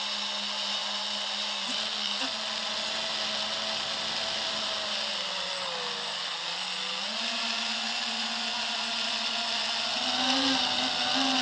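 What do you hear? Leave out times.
FPV quadcopter's electric motors and propellers whining, heard close from the craft's onboard camera, the pitch stepping up and down with the throttle.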